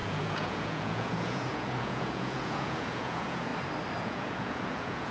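Busy city road traffic running past steadily: a wash of vehicle noise with a low engine hum underneath.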